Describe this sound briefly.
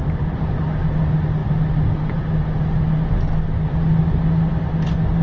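Steady cockpit noise of an Airbus A320 rolling slowly after landing: engines near idle and airflow, with a steady low hum.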